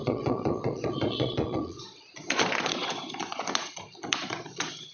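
A few sharp metallic clinks and knocks, spread over the second half, from the steel dog-food bowl being handled.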